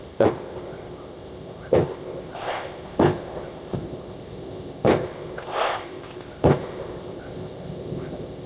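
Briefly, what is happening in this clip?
Fireworks going off: about a dozen sharp cracks at uneven intervals.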